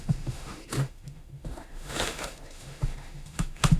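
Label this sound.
packaging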